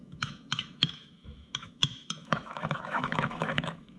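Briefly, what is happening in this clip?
A spoon stirring diced onions into a thick ketchup marinade in a glass bowl.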